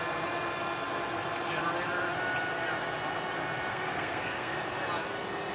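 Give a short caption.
GE H80 turboprop engine of a DHC-3 Otter floatplane running at low power while taxiing on the water, heard inside the cockpit.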